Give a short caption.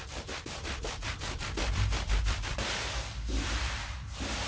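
Paint roller on an extension pole being worked back and forth over a wall, rubbing with each stroke as it lays on primer.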